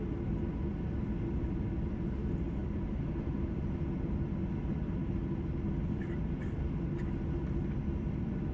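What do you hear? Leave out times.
Steady low rumble inside a jet airliner's cabin with its engines at idle while it holds on the taxiway, with a faint steady whine above it.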